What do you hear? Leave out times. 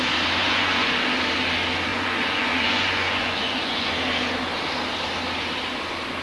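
Rolls-Royce Trent XWB turbofan engines of an Airbus A350-1000 running as the jet rolls onto the runway.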